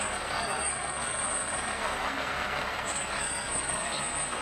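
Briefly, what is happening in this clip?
Military 6x6 tactical truck driving off a hovercraft landing craft's ramp onto sand.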